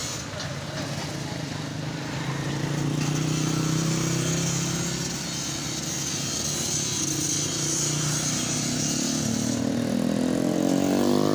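A motor vehicle engine running steadily. In the last couple of seconds its pitch rises as it revs or speeds up.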